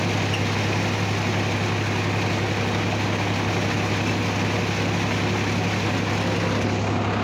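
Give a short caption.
Massey Ferguson 5245 tractor's three-cylinder diesel engine running steadily at a constant speed while the tractor works through wet, muddy field.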